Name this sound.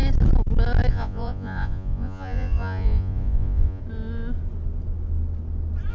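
cat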